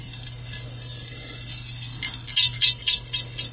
bubbles stereo 02
a sound created from bubbles of sparkling wine
dźwięk stworzony z bąbelków musującego wina
sound, experiment, effect, wine-glass, design, sparkling, soundscape, ambience, wine, bubbles, sound-design, sci-fi, atmospheric, atmosphere, experimental, ambient